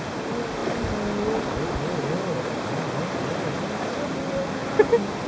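Distant Kawasaki Ultra 310R jet ski running out on the water, its engine note rising and falling as it rides, over a steady wash of wind and water. Two short sharp knocks sound a little after four and a half seconds in.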